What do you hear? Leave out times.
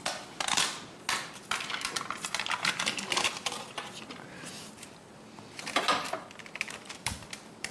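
Kitchen handling sounds: scattered clicks and taps of utensils against dishes.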